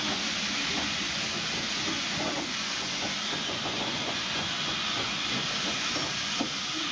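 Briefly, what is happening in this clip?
Steam hissing steadily from a stationary steam tank locomotive, escaping low down at its side.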